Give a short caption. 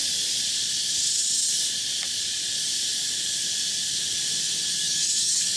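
Steady high-pitched insect chorus of the tropical forest, a continuous hiss that swells louder a few times.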